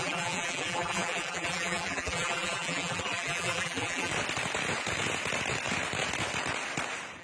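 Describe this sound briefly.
A long string of firecrackers hung from a pole going off.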